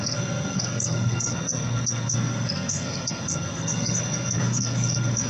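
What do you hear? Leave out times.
Two-day-old great tit nestlings begging.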